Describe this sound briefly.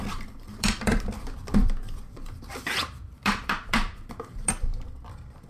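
Trading-card packaging being handled and opened.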